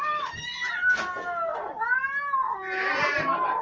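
A cat meowing in a run of about four drawn-out calls that rise and fall in pitch, the last one harsher, heard through a TV's speaker.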